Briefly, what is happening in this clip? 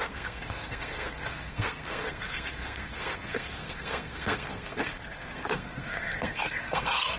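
Hands rolling a thin buttered dough sheet into a log on a wooden board: soft rubbing and sliding with scattered light knocks on the board.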